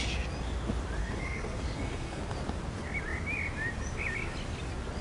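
Small birds singing in short warbling, chirping phrases over steady outdoor background noise, with a brief rustling hiss just after the start.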